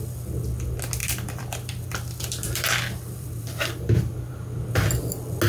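Small plastic parts bag crinkling as it is handled and opened, with a few light clicks and taps, the sharpest just before the end.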